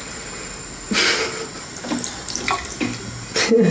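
Bathroom sink tap running a thin, steady stream into the basin while a small child rinses his face with his hands, with a brief splash about a second in. A short child's vocal sound comes near the end.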